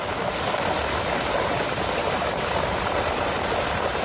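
Water gushing from inlet pipes into a trout-farm pond, a steady splashing rush. A single brief click about a second in.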